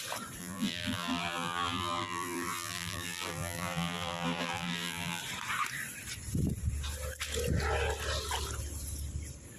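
Wet grass rustling and shallow water splashing as hands and feet search through flooded grass, with a few clicks and two dull thumps in the second half.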